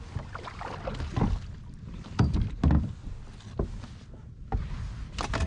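Irregular knocks and rustling on a kayak as a big blue catfish is hauled aboard and handled, with two heavy thumps about two and a half and three seconds in and a few sharper clicks near the end.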